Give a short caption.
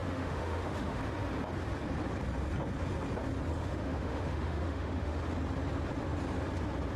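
Caterpillar 6015B hydraulic mining excavator working steadily: a heavy diesel engine running under load with a steady hum, as it dumps dirt into a dump truck and digs again.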